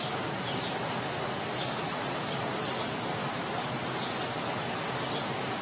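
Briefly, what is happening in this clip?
Steady outdoor background hiss with faint, scattered bird chirps.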